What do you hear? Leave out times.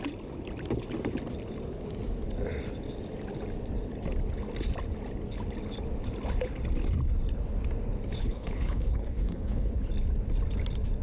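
Wind rumbling on the microphone and water lapping at a small boat's hull.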